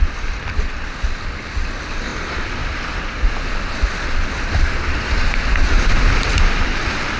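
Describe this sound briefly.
Steady rush of river rapids heard from on board a whitewater kayak.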